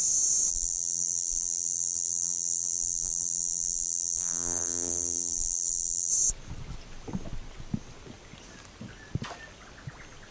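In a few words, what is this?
insects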